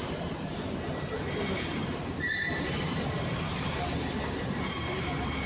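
CrossCountry Voyager diesel multiple unit arriving at the platform, a steady low rumble under high squealing from its wheels and brakes as it slows, with a sharp squeal about two seconds in and a longer one near the end.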